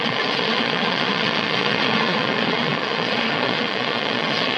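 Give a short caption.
Drake SW-4A shortwave receiver tuned across the 15 MHz band, its speaker giving a steady hiss of band noise and static.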